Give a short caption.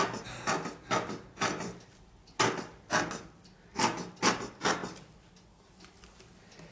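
Plastic squeeze bottle of acrylic paint sputtering as it is squeezed over a canvas.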